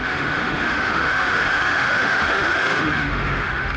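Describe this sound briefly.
Race car engine running hard at racing speed, heard from an on-board camera in the cockpit.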